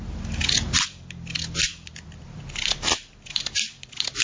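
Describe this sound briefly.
Small parts of a KWA ATP airsoft pistol's slide assembly clicking as they are fitted together and handled: a series of sharp clicks at uneven intervals.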